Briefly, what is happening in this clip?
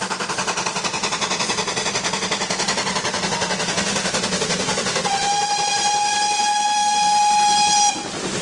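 Steam locomotive working hard with a passenger train, its rapid exhaust beats and running noise growing steadily louder as it approaches.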